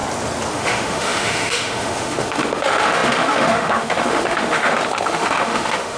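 Commercial kitchen work: a steady hiss with scattered clicks and knocks of utensils and containers, turning into busy, dense clattering from about two and a half seconds in.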